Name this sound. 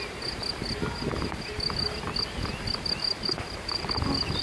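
insect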